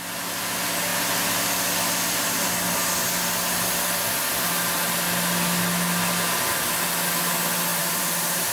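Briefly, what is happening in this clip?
Tormach PCNC 770 milling machine cutting aluminum with a Lakeshore 3-flute carbide end mill, a steady cutting sound with a steady hum and a strong hiss from the mist coolant. There is no chatter or vibration, the sign that the fixture and the speeds and feeds are right.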